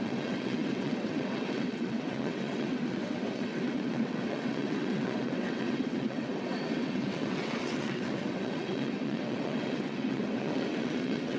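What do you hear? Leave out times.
Union Pacific freight train's cars rolling past at close range, a loud, steady noise of steel wheels running on the rails.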